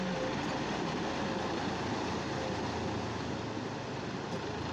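A John Deere tractor's diesel engine running steadily as it drives through shallow river water, with the water churning and splashing around its wheels.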